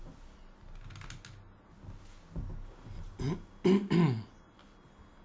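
A man clears his throat twice, two short rough sounds about three and a half seconds in, after a few faint clicks.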